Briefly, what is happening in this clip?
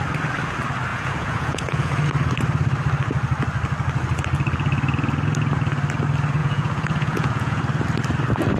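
Rain hitting a vehicle's roof and windows over the steady low hum of the running vehicle, with scattered drops clicking.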